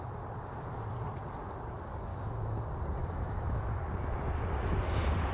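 Outdoor background: rapid, high-pitched chirping repeating several times a second over a steady low rumble that grows a little louder in the second half.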